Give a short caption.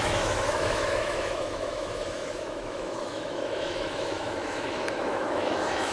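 Turbine-powered scale model Eurocopter H120 Colibri helicopter flying: a continuous turbine whine with main-rotor noise.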